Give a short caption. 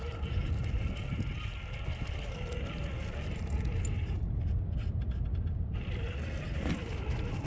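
Radio-controlled truck driving over pebbles and sea glass: a steady low rumble from its running gear.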